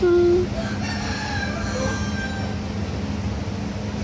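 A short hummed note near the start, then a rooster crowing faintly, one long call that slides in pitch, over a steady low electrical hum.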